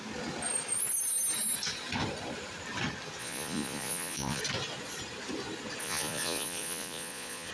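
Automated side-loader recycling truck running at the curb while its hydraulic arm grips a wheeled cart and lifts it. Several sharp clanks and knocks of the arm and cart, the loudest about two and four and a half seconds in.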